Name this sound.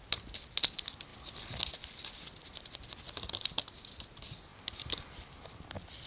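plastic packaging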